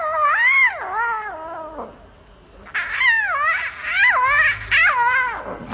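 Lion cub trying to roar, producing high, meow-like calls. One long wavering call that falls in pitch comes first, then after a short pause a run of several shorter calls.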